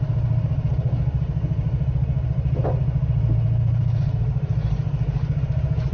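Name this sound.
engine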